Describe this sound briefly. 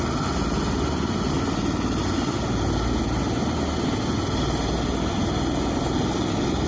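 Airbus H135 T3 twin-turbine helicopter running on the ground with its rotor turning.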